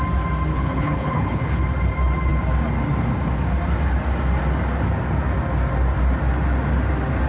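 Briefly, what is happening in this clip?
Loud show soundtrack from outdoor loudspeakers, a dark droning piece with held tones over a heavy, steady low rumble, muffled and boomy on a phone microphone.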